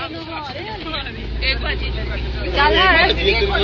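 A motorboat's engine starts about a second in and then runs steadily with a low hum, under people's voices.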